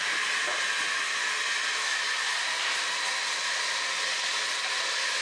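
Shower head spraying water onto the tiles in a steady hiss, its nozzles freshly cleared of calcium buildup. The hiss drops slightly near the end.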